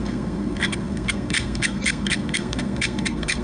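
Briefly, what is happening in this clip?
Utility knife blade scraping the lead of a pencil, shaving graphite into a cigar box guitar's nut slots as a lubricant for the strings.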